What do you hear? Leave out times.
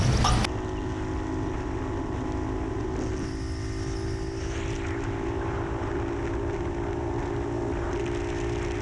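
A few sharp knocks and clatter as a fuel nozzle is handled at a pump. This cuts off suddenly to a Puch 250 TF's two-stroke split-single engine running at a steady even pitch while the bike cruises along the road.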